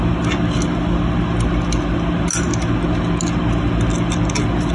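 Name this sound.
fan clip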